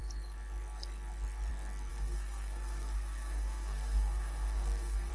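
Steady low electrical hum, with a couple of faint ticks about half a second in.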